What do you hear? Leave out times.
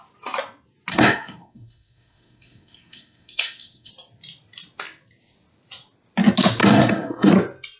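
Scattered small clicks and taps of latex-gloved hands working at the cap of a small glass bottle.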